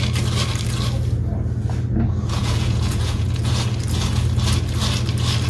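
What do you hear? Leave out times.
Soft, irregular crackling and crinkling as crispy bacon bits are crumbled between the fingers and sprinkled onto a pot of creamy potato soup, over a steady low hum.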